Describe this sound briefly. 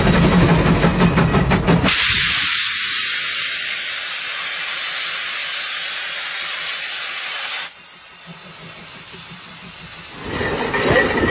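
Coal-fired steam traction engine running under load while pulling plows, its sound dense with a fast, even pulsing beat.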